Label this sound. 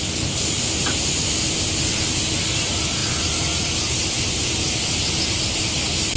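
ambient noise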